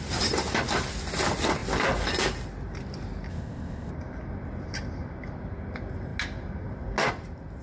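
Plastic clicks and rattles from handling threaded PVC pipe fittings and a plastic tool case: a dense run of clicks for about three seconds, then two sharp clicks near the end.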